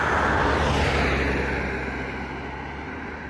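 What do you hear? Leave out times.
A road vehicle passing by.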